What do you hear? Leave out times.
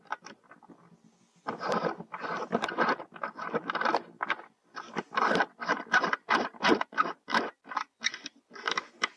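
Baby monkey feeding noisily close to the microphone: quick runs of wet smacking and sucking clicks.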